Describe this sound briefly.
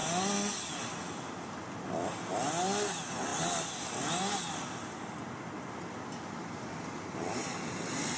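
Heavy machinery running steadily.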